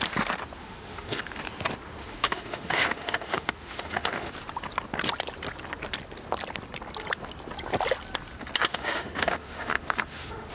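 Rubber boots crunching and shifting on loose river stones and splashing in shallow water, with knocks and clatter from a folding metal seat frame being set down among the stones; the sound is a string of irregular knocks and scrapes.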